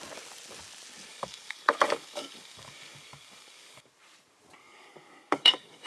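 Wood campfire hissing and crackling steadily, cutting off suddenly about three and a half seconds in. A few sharp clinks and knocks follow near the end.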